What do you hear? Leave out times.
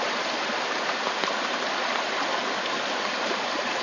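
Small stream running over rocks: a steady, even rush of water with a few faint ticks.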